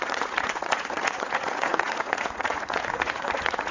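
A small audience applauding, many hands clapping in a steady patter.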